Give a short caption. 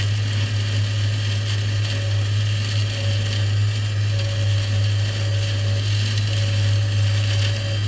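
Shelbourne side-arm flail mower cutting ditch-bank grass, driven off a New Holland tractor: a steady low drone of engine and spinning flail head.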